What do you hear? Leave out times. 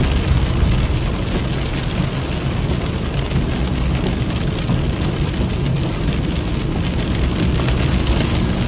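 Rain pattering on a moving vehicle's glass and body, heard from inside, over the steady low rumble of the engine and tyres.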